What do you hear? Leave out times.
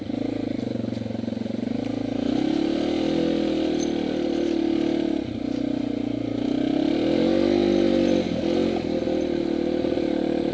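Yamaha TW200's 200cc air-cooled single-cylinder engine running under way as the bike is ridden, its revs rising and falling several times with the throttle.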